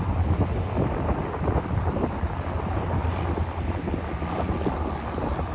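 Strong wind buffeting the microphone: a rough, gusting rumble with frequent low thumps.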